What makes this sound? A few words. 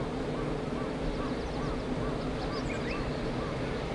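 birds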